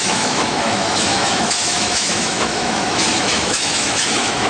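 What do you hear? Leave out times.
Rotary pouch packing machine running while it fills and seals microwave popcorn bags.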